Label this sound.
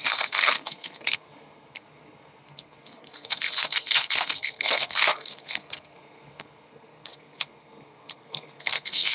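pack wrapper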